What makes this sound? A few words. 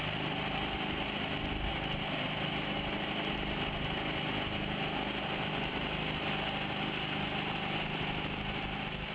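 outboard motor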